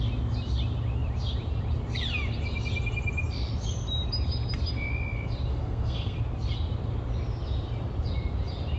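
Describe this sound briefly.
Several songbirds calling and singing, with short high chirps and brief trills repeating throughout, over a steady low rumble.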